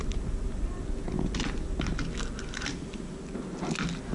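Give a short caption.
Irregular clicks, clacks and light rustling of hands handling a clear plastic compartment tackle box and the small packs and terminal tackle inside it.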